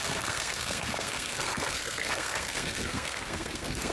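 Battered pork pieces deep-frying in fresh hot oil in a wok: a steady sizzle full of fine crackles as a ladle turns the pieces.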